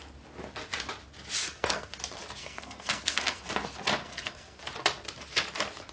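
Paper rustling and crinkling in short, irregular bursts as a letter is handled and unfolded.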